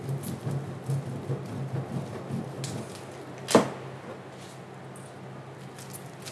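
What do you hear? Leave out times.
Irregular scraping strokes of food being grated on a metal box grater.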